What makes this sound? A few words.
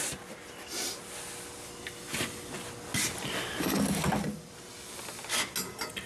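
MIG welder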